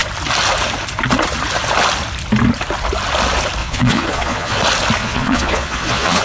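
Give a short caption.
Muddy water being bailed out of a shallow pool with plastic buckets.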